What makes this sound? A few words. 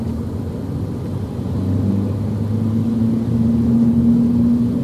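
car engine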